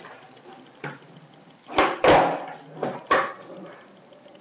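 Skateboard on concrete: a few light knocks, then a cluster of sharp clacks of the board striking the ground about one and a half to three seconds in, the loudest near the middle, with wheels rolling between.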